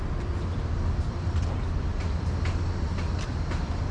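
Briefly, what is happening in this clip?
Steady low rumble of city ambience under an even hiss, with a few faint ticks scattered through it.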